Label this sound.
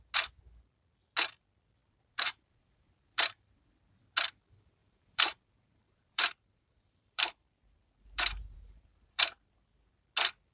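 clock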